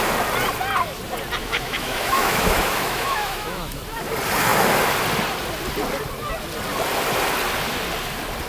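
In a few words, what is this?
sea waves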